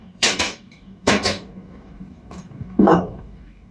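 Three short metal knocks and clatters from handling the clamp screw of a small Stanley 742 clamp-on vice: one about half a second in, a quick double about a second later, and the loudest and deepest about three seconds in.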